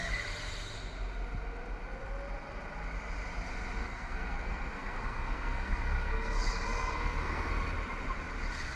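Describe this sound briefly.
Go-kart engine running at speed, its pitch repeatedly rising and falling as it revs up and backs off, over a heavy low rumble.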